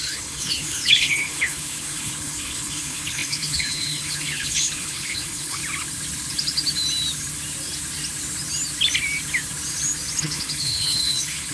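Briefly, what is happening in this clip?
Wild birds chirping, with many short, sharp calls overlapping throughout over a steady hiss.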